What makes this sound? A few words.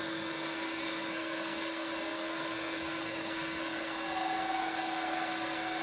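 shop vacuum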